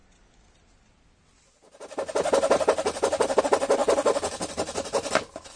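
Fine-toothed handsaw cutting across a thin pine strip in quick back-and-forth strokes, starting about one and a half seconds in and stopping about three and a half seconds later.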